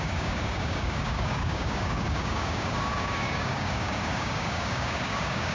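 Wind buffeting the microphone as a steady low rumble, over the wash of small waves breaking on a sandy beach.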